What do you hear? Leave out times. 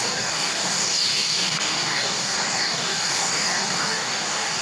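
Outdoor forest ambience: a steady high-pitched insect drone, with scattered bird chirps and a few brief louder calls.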